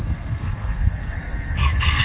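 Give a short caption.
Roosters crowing.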